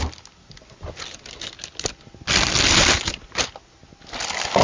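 Clear plastic bag crinkling in irregular bursts as a radio-control transmitter is slid out of it, loudest from about two and a half to three seconds in, with a short sharp crackle near the end.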